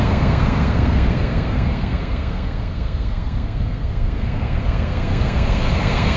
Beibin Park, Hualien City - Sound of the waves
Sound of the waves, Aircraft flying through
Binaural recordings
Zoom H4n+ Soundman OKM II
Hualian City, 花蓮北濱外環道